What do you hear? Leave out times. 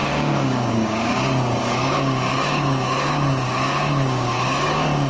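Toyota HiAce Grandia's 3.0-litre turbodiesel breathing through an aftermarket turbo-back exhaust and open cone air intake: idling steadily.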